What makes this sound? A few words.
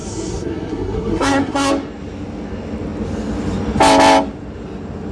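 train horn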